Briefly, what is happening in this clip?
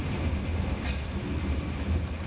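Metre-gauge passenger train running, heard from inside the coach as a steady low rumble.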